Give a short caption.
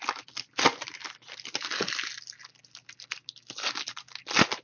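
Foil trading card pack wrappers being torn open and crinkled by hand, in irregular bursts of rustling with short pauses between packs.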